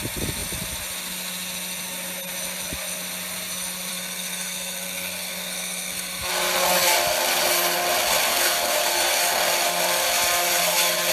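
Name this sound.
CNC router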